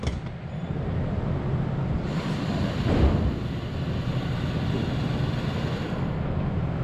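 Motorized target carrier at a shooting lane running along its overhead track: a click, then a steady low rumble with hiss.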